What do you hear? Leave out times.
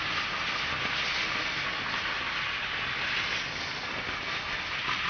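Percussion in a live performance.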